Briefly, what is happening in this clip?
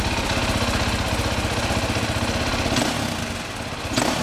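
KTM 530 EXC single-cylinder four-stroke engine with an aftermarket Akrapovic exhaust, running and revved in a concrete underground garage.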